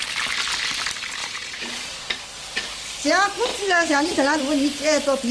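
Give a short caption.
Whole fish frying in hot oil in a wok over a gas flame.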